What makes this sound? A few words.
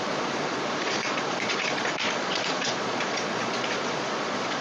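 computer keyboard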